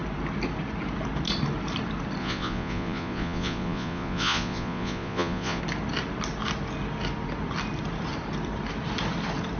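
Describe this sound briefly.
A person biting and chewing boiled chicken and vegetables close to the microphone.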